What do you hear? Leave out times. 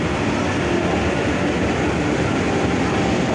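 Steady mechanical rumble and hum of a moving escalator, heard while riding it down.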